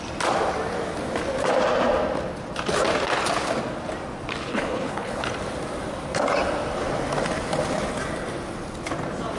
Crowded Skatepark in a sunny day in the afternoon
city, ambience, skatepark, field-recording, ambient